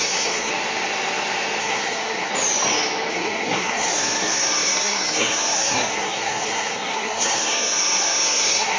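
Terrazzo tile-making plant machinery running with a loud, steady mechanical din. A high squeal that falls slightly in pitch cuts through it five times.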